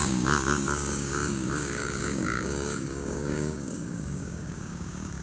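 Motocross bike engine revving, its pitch rising and falling again and again, then settling into a steadier low hum about three and a half seconds in.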